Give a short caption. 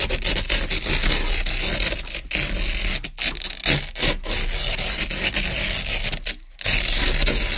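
Velcro hook-and-loop strips being ripped apart in a series of pulls: a few short rips.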